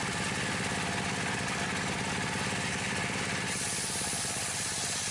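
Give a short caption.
Dompeng (Dongfeng-type) single-cylinder diesel engine running steadily under a homemade circular table saw, the blade spinning free.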